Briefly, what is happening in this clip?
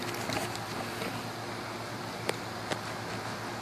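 A puppy playing with a rubber balloon.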